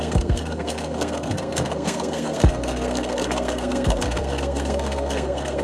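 Bernina 335 sewing machine running steadily for free machine embroidery, its needle and hopping foot making rapid even ticks over the motor hum. A few short low thumps come in the middle.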